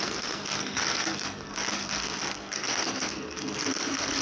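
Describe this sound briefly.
Thin plastic packaging crinkling and crackling as a clothing packet is handled and unwrapped, with a few louder bursts of crinkling along the way.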